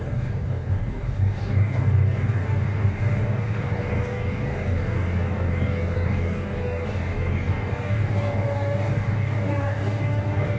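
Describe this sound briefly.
Claas Axion tractor's diesel engine running steadily under load while pulling a disc harrow across a field, a low, even drone heard from inside the cab.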